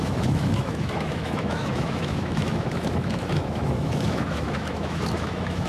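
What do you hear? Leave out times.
Fibreglass boat hull being towed across sandy, gravelly dirt, a loud continuous scraping rumble of the hull grinding over the ground. A steady low hum runs beneath it.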